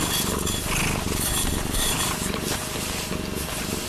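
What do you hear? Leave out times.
Domestic cat purring right up against the microphone, a continuous low rumble, with the cat's fur rubbing across the microphone in rustles that come and go.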